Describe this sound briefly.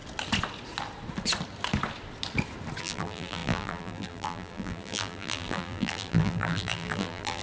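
Table tennis rally.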